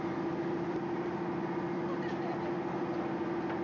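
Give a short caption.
Steady drone of a cruise ship's machinery heard on the open deck: a constant hum with one strong held tone over a noisy rush.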